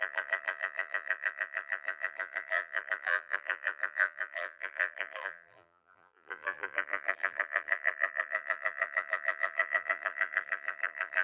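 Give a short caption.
Chukar partridge calling.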